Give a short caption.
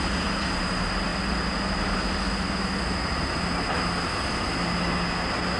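Diesel engines of Hino dump trucks and excavators running, a steady low rumble with a constant engine hum.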